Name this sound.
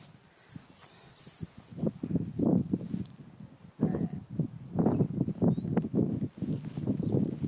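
footsteps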